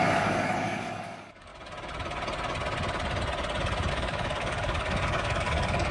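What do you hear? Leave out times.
Steady engine drone like a running tractor.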